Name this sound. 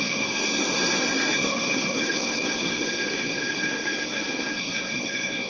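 jet engine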